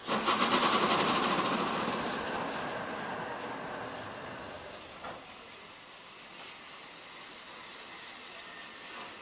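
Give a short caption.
Steam locomotive No. 60163 Tornado, a Peppercorn A1 4-6-2, starting away with a train: loud steam hissing in two blasts as the cylinder drain cocks blow.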